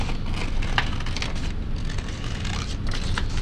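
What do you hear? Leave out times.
Scissors cutting out paper circles: a run of short snips with the crackle of the stiff sheet being turned and handled, over a steady low hum.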